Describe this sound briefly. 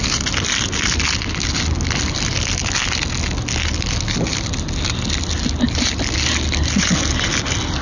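Crinkle material inside a plush dog toy crackling and rustling irregularly as a puppy chews and tugs on it.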